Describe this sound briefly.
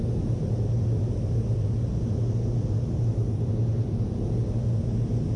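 Paint spray booth ventilation fans running, a steady rush of moving air over a low hum.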